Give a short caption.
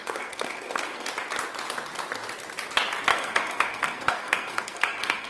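Audience applauding.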